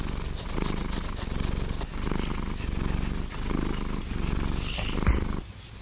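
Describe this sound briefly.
A domestic cat purring close to the microphone as it is scratched.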